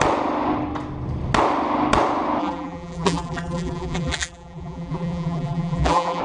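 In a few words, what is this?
pistol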